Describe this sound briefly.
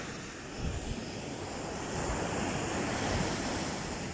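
Small waves breaking and washing up a sandy beach in a steady surf hiss.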